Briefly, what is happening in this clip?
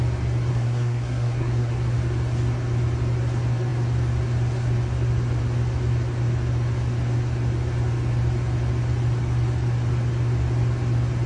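A steady low hum, unchanging throughout, with no distinct footsteps standing out.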